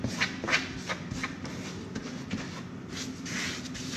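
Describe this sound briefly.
Gloved hands scraping and rustling a flexible plastic container as its sauce is tipped and scraped out: a run of short, irregular rustling and scraping strokes.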